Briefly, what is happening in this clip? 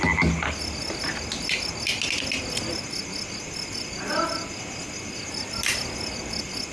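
Small plastic and metal model parts clicking and knocking as they are handled and fitted.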